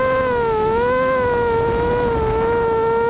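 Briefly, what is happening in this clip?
Emax Nighthawk racing quadcopter's 2280KV brushless motors and 5040 propellers whining, the pitch swinging up and down with the throttle through hard 180° turns.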